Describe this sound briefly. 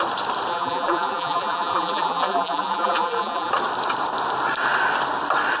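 European greenfinches pecking at a tray of sunflower seeds: a steady run of small sharp clicks and taps as beaks crack seeds and husks rattle on the tray, with a few brief bursts of high bird chirping.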